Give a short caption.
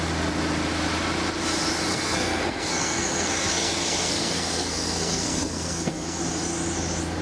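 Heavy machinery rumbling steadily with an engine-like hum and a wavering high squeal.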